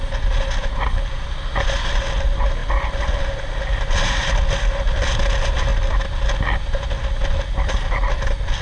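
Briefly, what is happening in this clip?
Wind buffeting a motorcycle-mounted camera's microphone at road speed, over the steady hum of a Honda Deauville V-twin engine cruising.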